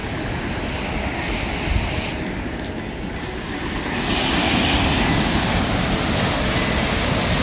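Ocean surf breaking and washing against shore rocks, a steady rushing that grows louder about four seconds in, with a low rumble of wind on the microphone.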